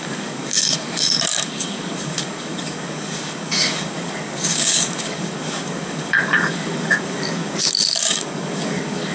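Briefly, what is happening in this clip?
Clear slime loaded with plastic beads, shell charms and glitter being lifted and squished by hand in a plastic tub.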